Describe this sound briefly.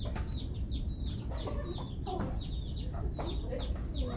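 Serama bantam chickens calling: a continuous stream of quick, high chirping calls.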